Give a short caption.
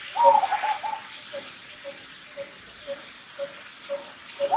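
Birds calling.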